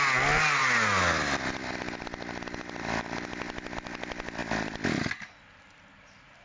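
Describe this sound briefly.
Maruyama 23cc two-stroke brush cutter engine idling and being revved.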